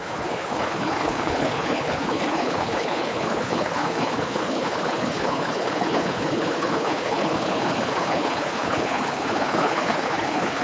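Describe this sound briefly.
Rushing mountain stream.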